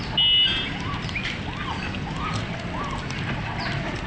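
Domestic geese feeding on grass, giving many short, soft repeated calls. Near the start a sharper call is followed by a brief high, steady whistle-like tone.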